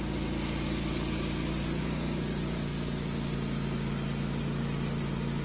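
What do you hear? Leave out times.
Wood-Mizer band sawmill running steadily, its engine and band blade sawing a cedar log stood on end into thin round slices.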